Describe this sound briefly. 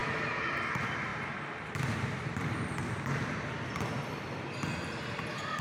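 Basketball game on an indoor court: a ball bouncing on the floor and players' feet thumping, a scattering of sharp thumps over a steady background hubbub.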